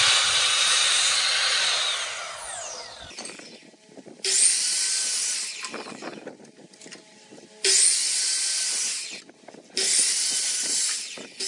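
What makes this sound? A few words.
miter saw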